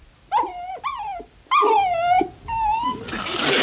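A dog giving four short, high calls, each falling in pitch, then audience laughter rising near the end.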